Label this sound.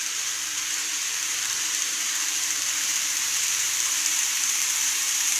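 model train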